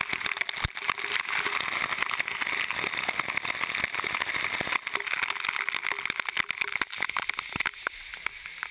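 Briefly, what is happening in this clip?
Heavy spray from a tall waterfall rushing and crashing, with water drops striking the GoPro in dense rapid clicks.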